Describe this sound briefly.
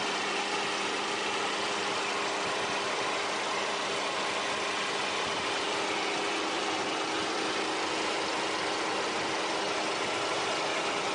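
Car engine idling.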